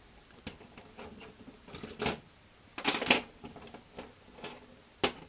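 Small clicks and scrapes of plastic and metal parts being handled: an H0 model locomotive chassis being fitted with its motor shield and screws. Louder scraping comes about one and a half and two and a half seconds in, and a single sharp click near the end.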